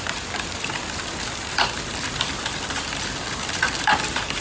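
Steel spoon stirring beaten eggs in a plastic bowl: faint, irregular clicks and scrapes of the spoon against the bowl, with a few sharper taps about one and a half seconds in and near the end.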